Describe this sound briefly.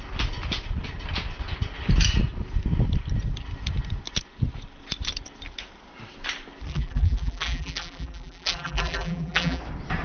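Clicks and knocks of a person climbing a steel windmill tower, gloved hands and boots striking the galvanised rungs and braces, over a low rumble of wind buffeting the microphone.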